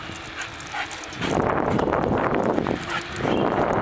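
Wind rushing over the microphone and road noise from a moving bicycle, with sounds from a dog running alongside; the rushing gets much louder about one and a half seconds in and drops briefly around three seconds.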